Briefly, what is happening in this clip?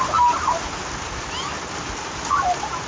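Australian magpie calling in short phrases of fluting, gliding notes, seven or so phrases with pauses between them, over a steady hiss of rain.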